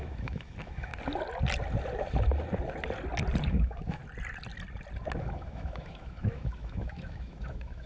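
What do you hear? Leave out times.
Underwater sound picked up by a submerged GoPro: muffled low rumbling and gurgling of churned water and rising bubbles, with scattered knocks.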